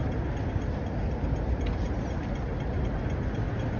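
Steady low rumble of city or transit background noise, with a faint quick ticking over it.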